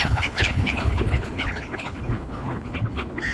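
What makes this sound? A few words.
waterfowl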